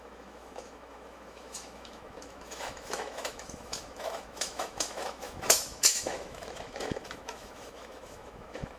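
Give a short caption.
Corrugated cardboard being folded and pressed into a box, with rustles, creases and small knocks.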